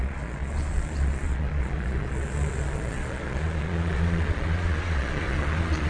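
A motor vehicle's engine running steadily, a low even hum over a rumbling background.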